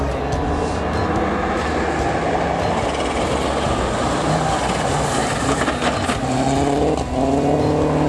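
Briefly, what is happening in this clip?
Subaru Impreza rally car's flat-four engine driven hard on a gravel forest stage.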